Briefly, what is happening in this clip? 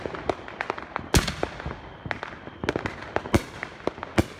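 Fireworks and firecrackers popping and banging without pause, many overlapping sharp cracks near and far.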